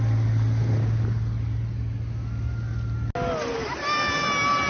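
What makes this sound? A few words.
jeep engine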